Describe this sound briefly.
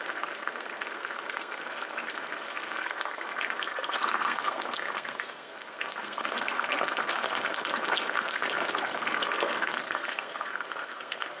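Thick, red tteokbokki sauce of gochujang and chilli simmering around whole rice cakes in an electric pan, bubbling with many small pops. At times a wooden spatula stirs and scrapes through it.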